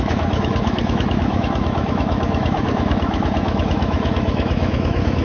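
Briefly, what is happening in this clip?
Small engine of a homemade riding plow running steadily with a rapid, even beat while ploughing a flooded rice paddy.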